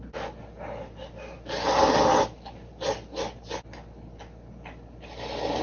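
A person slurping cup noodles: one long loud slurp about one and a half seconds in, then three short quick slurps. Near the end comes a longer sip of broth drunk straight from the cup.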